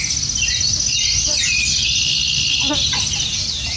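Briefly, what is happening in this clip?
Several songbirds singing and calling together, many short chirps and trills, over a faint steady low rumble.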